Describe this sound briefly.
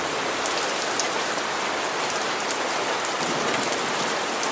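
Gentle rain falling steadily: an even hiss of rain on a surface, with a few louder single drop ticks here and there.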